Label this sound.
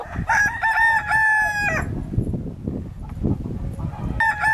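rooster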